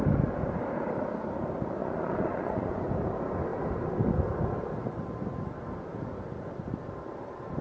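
Mi-24 helicopters flying past at a distance: a steady rumble of rotors and engines with a faint steady whine and some wind on the microphone, slowly fading toward the end.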